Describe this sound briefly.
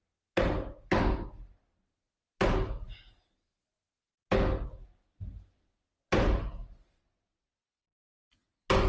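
Claw hammer striking a steel wood chisel to cut the latch-plate recess into the edge of a wooden door: about nine sharp knocks at uneven gaps, some in quick pairs, each ringing briefly through the door.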